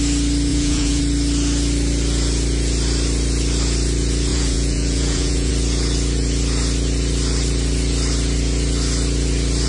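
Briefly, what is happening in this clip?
Pressure washer running: the water jet hisses onto concrete over the steady hum of its pump motor.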